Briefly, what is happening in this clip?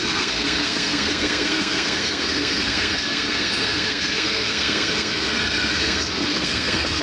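Cars of a CPKC freight train (hopper cars, boxcars and tank cars) rolling past close by: steel wheels running on the rails, steady and loud.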